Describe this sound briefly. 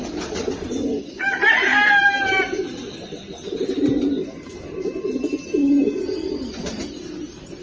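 Afghan-breed domestic pigeons cooing.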